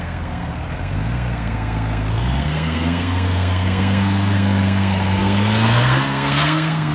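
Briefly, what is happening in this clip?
Competition 4x4 trial buggy's engine revving hard under load on a steep dirt climb.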